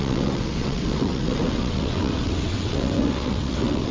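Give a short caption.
Self-service car-wash pressure washer spraying a jet of water onto a motorcycle: a steady, loud hiss of spray over a low pump hum, its tone changing abruptly a few times.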